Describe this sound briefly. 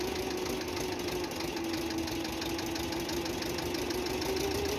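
Boat engine running steadily with a fast even beat.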